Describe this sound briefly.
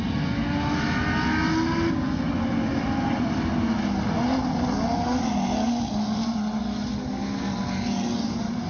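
Several speedway race car engines running hard together on a dirt track, their revs rising and falling through the turns.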